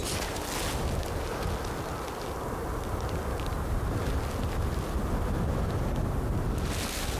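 Wind buffeting the microphone throughout, with a sharp click near the start as a TaylorMade Stealth 3 wood strikes a teed golf ball.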